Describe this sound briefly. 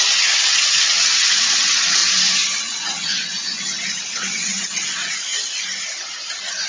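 Pieces of pork frying with onions and green chillies in a wok, stirred with a metal spatula.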